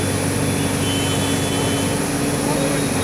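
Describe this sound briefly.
Backhoe loader's diesel engine idling with a steady low hum, over street background noise.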